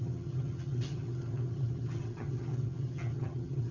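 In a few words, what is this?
footsteps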